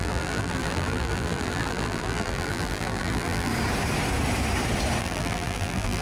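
Steady outdoor city background noise: a low rumble under an even hiss, with no distinct events.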